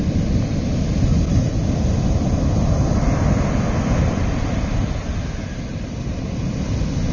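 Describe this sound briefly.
Shorebreak waves breaking and surf washing up a sand beach: a steady, loud rushing with a heavy low rumble.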